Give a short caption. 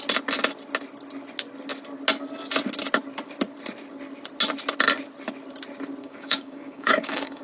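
Plastic Lego bricks clicking and clattering as they are picked up, sorted and pressed together by hand: scattered sharp clicks in irregular clusters. A steady low hum runs underneath.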